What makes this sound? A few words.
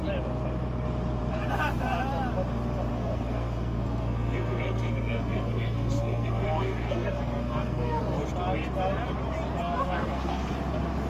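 bus engine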